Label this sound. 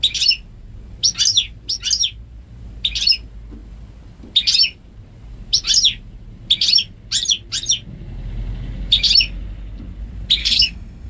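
finch hybrid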